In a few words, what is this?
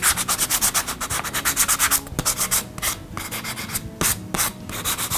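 sanding block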